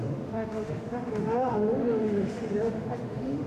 Catedral, Salamanca, Espanha, Catedral ambient
Salamanca_Cathedral, people, spanish, kids, birds, interiors ressonace